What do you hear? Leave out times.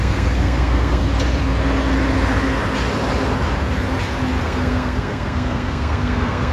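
Road traffic noise: a steady mix of passing vehicles' engines and tyres, with a continuous low engine hum.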